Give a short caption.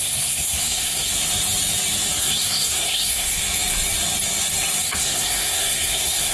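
Ultrasonic cleaner warming up: a steady hum with a high whine running under everything.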